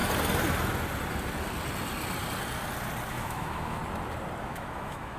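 Road traffic: a motor vehicle passing on the road, its noise fading away over a few seconds. A few faint ticks near the end.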